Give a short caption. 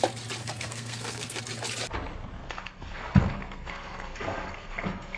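Water sloshing inside two plastic drink bottles shaken by hand, mixing Jelli Worldz gel powder into the water.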